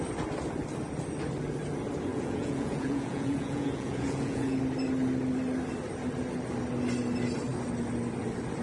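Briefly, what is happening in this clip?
Diesel-hydraulic TGM6 locomotive hauling a train at speed, with steady engine and wheel noise.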